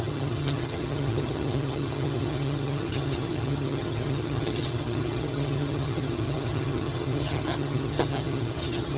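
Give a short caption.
Chef's knife chopping fresh ginger on a cutting board: scattered, irregular sharp taps of the blade on the board. Under them a steady machine hum, like a fan or appliance motor, runs throughout.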